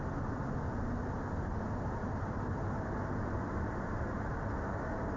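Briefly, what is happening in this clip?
Steady low outdoor rumble picked up by the nest cam's microphone, even and unbroken, with no distinct calls or knocks.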